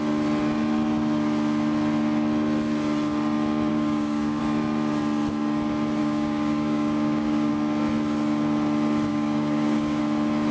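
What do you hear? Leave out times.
Motorboat engine running steadily at towing speed, a constant drone with no change in pitch, over the rush of water from the hull and wake.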